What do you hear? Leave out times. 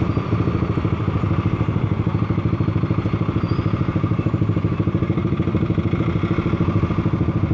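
Motorcycle engine running steadily under way.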